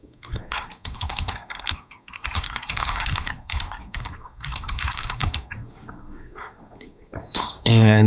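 Typing on a computer keyboard in quick runs of keystrokes, followed by a single sharp click near the end.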